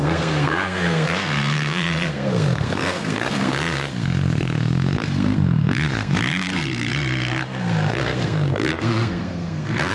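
Suzuki RM-Z450 four-stroke motocross bike ridden hard. Its engine revs climb and drop again and again as the rider goes on and off the throttle and shifts, with short scraping and clattering sounds between.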